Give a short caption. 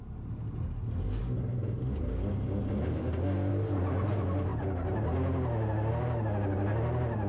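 Ford Fiesta R2T rally car's turbocharged three-cylinder engine heard from inside the cabin, driven hard under acceleration.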